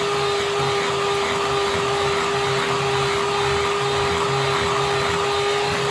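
Electric hand mixer running at one steady speed with a constant whine, its beaters whipping flour-and-milk cake batter.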